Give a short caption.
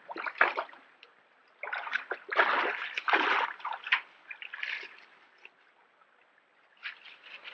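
Black bear cub wading and splashing in a shallow creek.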